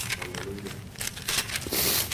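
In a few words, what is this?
book pages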